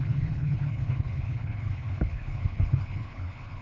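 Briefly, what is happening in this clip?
Boat under way at speed towing a tube: a steady low rumble of engine and rushing wake water.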